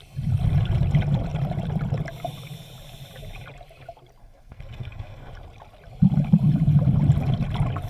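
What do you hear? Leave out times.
Scuba regulator exhaust bubbles from a diver breathing underwater.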